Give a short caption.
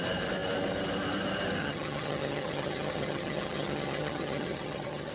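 A vehicle engine idling steadily.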